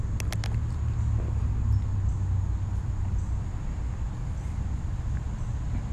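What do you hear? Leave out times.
A steady high-pitched insect buzz over a low wind rumble on the microphone.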